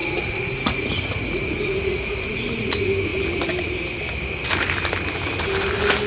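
Steady, shrill chorus of insects such as crickets, at several high pitches held constant, with a few short sharp clicks, the loudest about two and a half seconds in.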